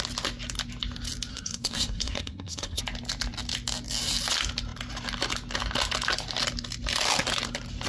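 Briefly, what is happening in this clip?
Foil wrapper of a Pokémon trading-card booster pack crinkling and tearing open in the hands.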